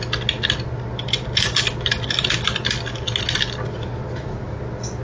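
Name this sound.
computer keyboard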